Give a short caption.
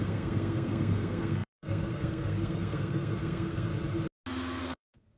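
Steady mechanical hum and rush of a running kitchen stove while a crepe cooks in a pan, broken by three brief cuts.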